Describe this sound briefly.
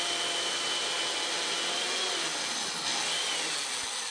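Chainsaw mortiser plunge-cutting a mortise in a large cedar timber: a motor whine over the rasp of the chain chewing through the wood.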